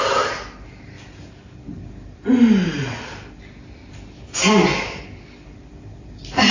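A woman's hard, voiced exhalations during exercise, four of them about two seconds apart, one each rep; some fall in pitch like a sigh.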